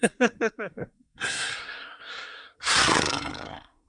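Laughter: a quick run of about seven short bursts in the first second, then two long breathy exhales, the second louder.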